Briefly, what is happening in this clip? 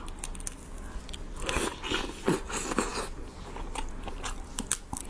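Close-up eating sounds of soy-marinated raw crab being bitten and chewed.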